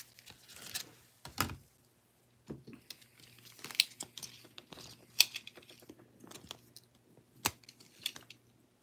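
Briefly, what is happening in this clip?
Plastic packaging and card sleeves crinkling and rustling under gloved hands, with scattered sharp clicks and taps as a trading card is taken from its bag.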